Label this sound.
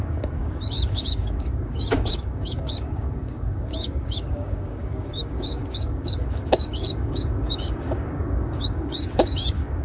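pigeon squab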